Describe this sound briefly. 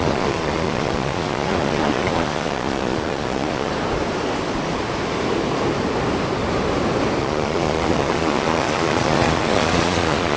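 Sea surf breaking over and washing around shoreline rocks: a continuous rush of waves.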